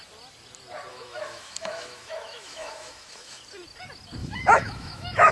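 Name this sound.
dog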